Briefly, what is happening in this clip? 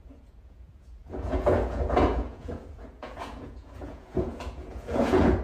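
A cat with its head pushed into a cardboard box.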